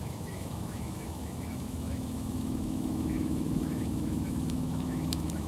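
A low, steady rumble with a motor-like hum that comes in and grows louder about two seconds in.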